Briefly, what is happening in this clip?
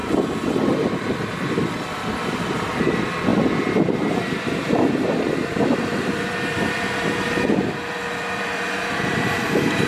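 Heavy diesel farm machinery running under load.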